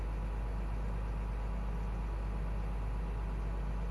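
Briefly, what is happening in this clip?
Engine of a heavy tree-work machine idling steadily close by, a deep even rumble.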